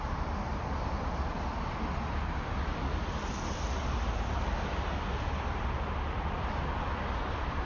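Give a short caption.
Steady city road traffic: a continuous rush of car engines and tyres on a busy avenue, with a deep rumble underneath.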